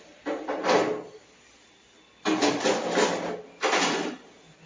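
Cloth wiping a kitchen counter and gas stovetop: several loud rubbing swishes with short pauses between them.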